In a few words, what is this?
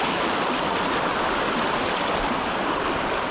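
creek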